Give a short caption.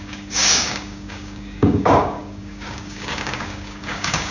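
Handling sounds from unpacking a new mountain bike.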